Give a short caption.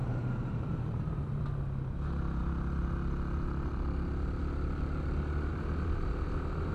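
Yamaha YB125SP's 125 cc single-cylinder four-stroke engine running under way.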